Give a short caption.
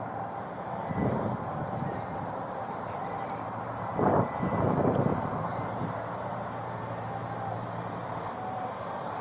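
Street noise on a body-worn camera microphone: a steady hum of vehicles on the road.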